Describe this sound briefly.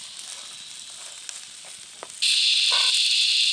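Cauliflower and tortillas frying in oil in a pan over a campfire.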